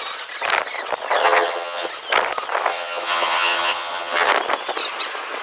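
Scattered clinks and knocks of metalwork on steel-framed mesh doors, with one sharper click about two seconds in and a hissing spell of about two seconds just past the middle.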